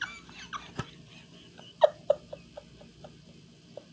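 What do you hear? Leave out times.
A woman laughing, held back and breathy, in short bursts.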